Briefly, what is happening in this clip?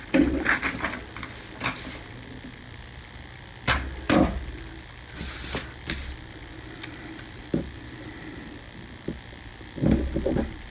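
Hands handling a paper planner page, stickers and washi tape on a wooden table: scattered soft rustles and knocks.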